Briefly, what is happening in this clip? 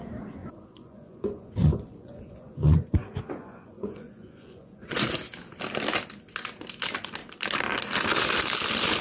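A clear plastic bag of salad greens being handled, crinkling loudly in long bouts as leaves are pulled out of it.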